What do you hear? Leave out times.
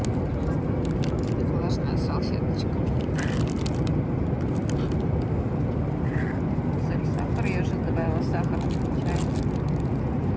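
Steady airliner cabin drone of engine and air noise in flight, with plastic food wrappers crinkling now and then as they are handled.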